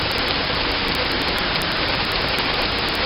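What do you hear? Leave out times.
Steady, even hiss of background noise, with no distinct events in it.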